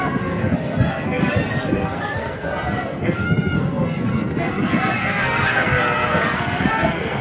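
Several people talking at once near the microphone, overlapping indistinct voices of sideline spectators at an outdoor rugby match, with no single clear voice.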